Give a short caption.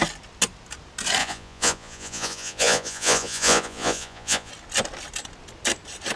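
A steel bar is jabbed again and again into dry Quikrete concrete mix and gravel in a narrow wooden form.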